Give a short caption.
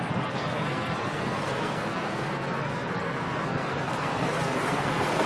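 Steady, even hiss of sea and wind, with no gusts and no distinct tones.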